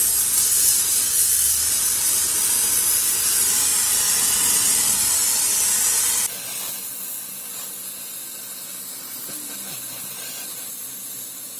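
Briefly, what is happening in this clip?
Gas welding torch flame hissing steadily while filler rod is melted into a crack in an alloy wheel rim.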